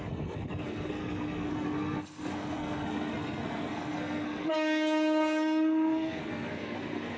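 Indian Railways locomotive passing slowly with a steady drone, sounding its horn once for about a second and a half about five seconds in.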